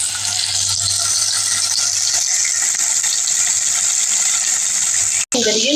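Green masala paste sizzling as it fries in oil in a steel kadhai, a steady hiss with fine crackles. The oil separating from the paste is the sign that the masala is cooked through. The hiss cuts out briefly near the end.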